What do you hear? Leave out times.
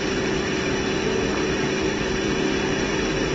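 Steady room tone: a low, even hum with hiss and no distinct sounds.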